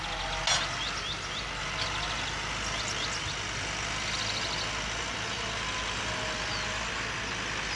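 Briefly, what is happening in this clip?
Case Puma tractor engine running steadily at a distance while its reversible plough is lifted and turned over.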